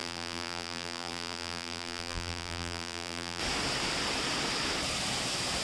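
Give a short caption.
Waterfall in full flow after heavy rains, rushing steadily where the water pours down the rock face straight into the plunge pool.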